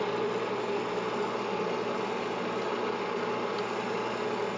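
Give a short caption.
Sunnen honing machine running with a steady hum, its stones rasping against the bore of a Yamaha 250 two-stroke cylinder as the cylinder is stroked back and forth over the spinning mandrel: the final honing to set piston clearance, about a thousandth of an inch left to take out.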